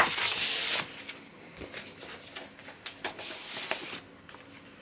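Paper inner sleeve rustling and sliding as a vinyl LP is pulled out of its jacket and sleeve, loudest in the first second, then a few softer rustles and scrapes that stop about four seconds in.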